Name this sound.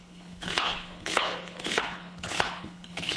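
knife chopping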